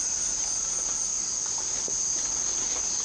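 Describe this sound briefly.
Insects chirping: a steady high-pitched drone with repeated quick trills over it, and scattered faint clicks.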